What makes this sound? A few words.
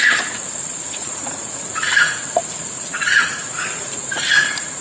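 coconut squeezing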